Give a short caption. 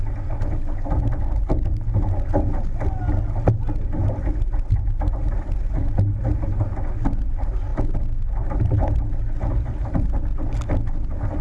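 Water rushing and splashing along the hull of a six-person outrigger canoe racing under paddle, with heavy wind noise on the microphone.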